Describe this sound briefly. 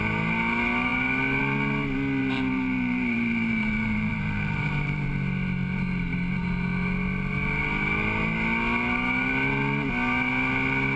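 Motorcycle engine heard from onboard on a winding road, its revs rising and falling smoothly through the corners, with several sudden jumps up in pitch as it is shifted down, over a rush of wind.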